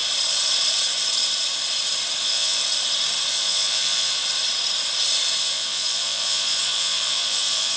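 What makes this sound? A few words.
helicopter engine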